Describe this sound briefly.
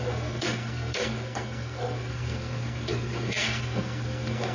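Tableware clinking during a meal: a spoon and fork knocking against plates, a few separate clinks.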